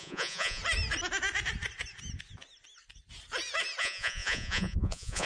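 High-pitched laughter in two bouts of quick repeated bursts, one starting just after the start and one about three seconds in, with a short rushing noise just before the end.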